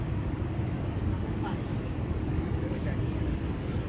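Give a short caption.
Steady low rumble of city traffic and urban hum, with faint distant voices.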